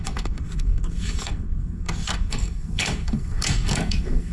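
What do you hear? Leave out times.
Clicks and clunks of a ferry cabin door's key-card lock and metal lever handle being worked, a dozen or so sharp clicks.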